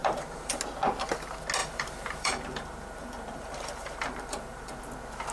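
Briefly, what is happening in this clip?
Scattered light clicks and taps, about a dozen at irregular intervals, from an oscilloscope probe and its leads being handled and clipped onto a function generator's output, over a faint steady hum.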